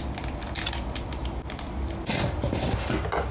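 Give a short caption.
Wooden spoon stirring an oat batter in a glass bowl, with scattered sharp knocks and clicks of the spoon and bowl against glass and the counter.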